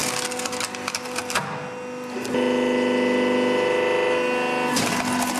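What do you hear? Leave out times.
Hydraulic splitting press humming steadily as its wedge blade is forced down into an oak billet, splitting it along the grain.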